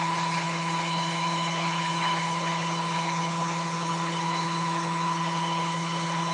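Thermomix motor spinning its blade to mill granulated sugar into powdered sugar: a steady whine that winds down in pitch and stops near the end.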